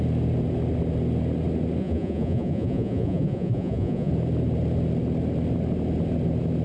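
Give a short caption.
Pitts S2A biplane's four-cylinder Lycoming engine and propeller running steadily, heard from inside the cockpit.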